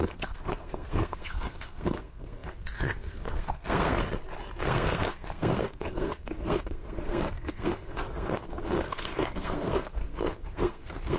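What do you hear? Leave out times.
Packed shaved ice crunching in a dense, irregular run of crisp crackles and crunches.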